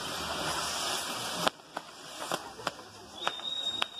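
Fireworks hissing, growing louder over the first second and a half, then a string of about six sharp bangs. A high steady whistle starts near the end.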